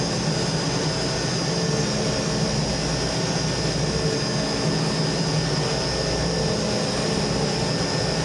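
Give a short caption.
Concrete plant machinery and a truck mixer running steadily while steel fibres are dosed into the mix. A loud constant drone with a high whine over a low hum.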